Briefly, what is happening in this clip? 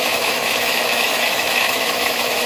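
Small electric rod-drying motor slowly turning a fishing rod, a steady, even hum.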